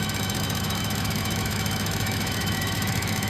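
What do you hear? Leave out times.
Pratt & Whitney JT8D turbofan on a 737-200 being dry-motored by its pneumatic starter, turning over with no fuel or ignition at low RPM: a steady low hum with a faint whine above it, heard from the cockpit.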